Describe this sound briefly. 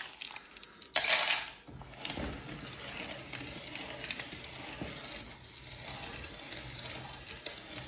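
Hand-cranked metal meat grinder being turned, its auger grinding M&M's chocolate candies into strands, with a steady low mechanical rumble and a few sudden louder noises.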